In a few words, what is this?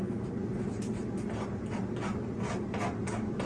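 hair comb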